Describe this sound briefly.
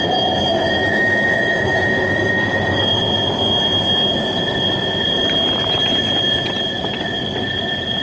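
Luas tram's steel wheels squealing as it runs along a curve of grass-bedded track.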